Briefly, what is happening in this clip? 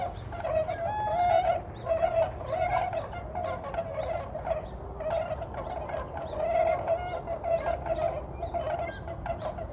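A flock of swans calling, many overlapping high calls in a steady chorus.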